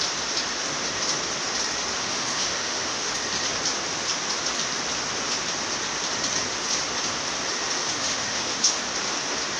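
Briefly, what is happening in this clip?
Steady rainfall: a dense, even hiss with frequent individual drops ticking sharply now and then.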